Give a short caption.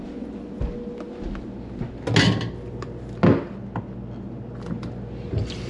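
Kitchen work: scattered knocks and clatters.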